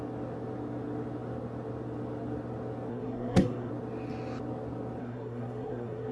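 Steady background hum, broken about three and a half seconds in by one sharp click as a knife edge is pressed down through the test line of an edge sharpness tester, with a faint hiss for about a second afterwards.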